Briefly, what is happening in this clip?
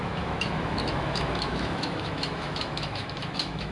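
Hand-tool work on a Yamaha 15 hp outboard engine being stripped for a bearing change: a rapid run of small metallic clicks.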